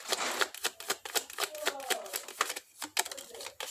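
Tarot cards being shuffled overhand in the hands: a quick, irregular run of light card clicks and flicks.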